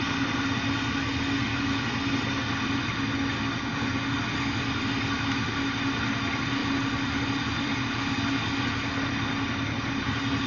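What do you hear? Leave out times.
Hand-held butane torch.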